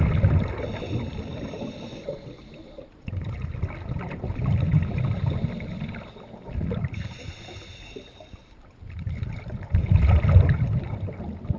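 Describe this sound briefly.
Scuba diver breathing through a demand regulator underwater.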